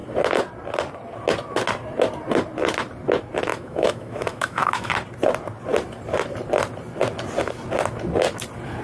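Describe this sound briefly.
Close-up chewing of a mouthful of slate bar.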